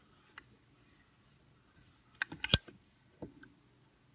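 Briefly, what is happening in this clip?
Zippo windproof lighter's hinged metal lid clicking open and snapping shut as it is handled.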